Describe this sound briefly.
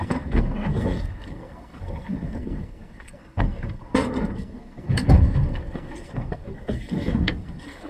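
Open fishing boat at sea: uneven low rumbling of wind on the microphone and water against the hull, with no engine running, broken by a few sharp knocks.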